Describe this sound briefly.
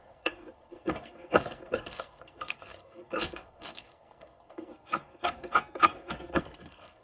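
Draw knife shaving and scraping the back of an Osage orange bow stave: many quick, short strokes of steel over hard wood.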